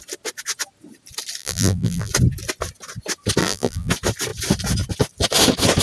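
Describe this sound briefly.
Old bitumen roofing felt being scraped and torn off a roof by hand: irregular scratching and scraping.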